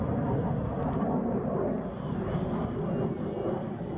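Electric 3S brushless motor and propeller of an E-flite Edge 540QQ RC aerobatic plane whining as it flies low past, the whine falling in pitch about two seconds in, over a steady rushing noise.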